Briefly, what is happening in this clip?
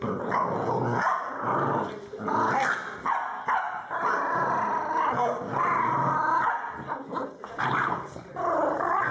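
French bulldog puppy growling and barking without pause while play-biting a person's hand, with long drawn-out growls broken by short yaps.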